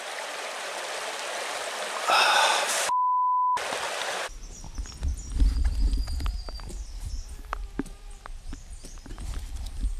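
Wind rushing on the microphone and a short muffled word, then a single half-second 1 kHz bleep with all other sound muted, as used to censor a swear word. After a cut there is a low rumble with scattered sharp clicks and knocks.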